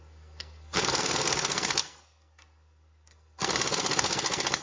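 Impact wrench hammering a bolt tight in two bursts of rapid blows, about a second each.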